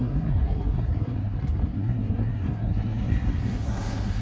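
Road and engine noise inside a moving vehicle's cabin: a steady low rumble, with the rushing sound of another vehicle passing alongside about four seconds in.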